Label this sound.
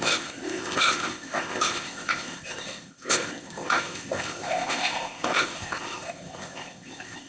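spoon and wok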